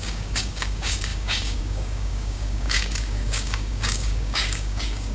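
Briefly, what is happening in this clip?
Long wet hair being handled close to the microphone: a run of short, crisp crunching sounds.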